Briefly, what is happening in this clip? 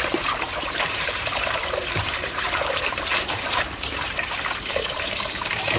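Water splashing in an aluminium basin as leafy greens are washed by hand. Scattered splashes come first.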